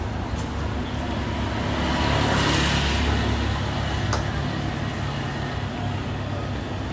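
Street traffic with a motor scooter passing: its engine grows louder to a peak about two and a half seconds in, then fades, over a steady low rumble of traffic.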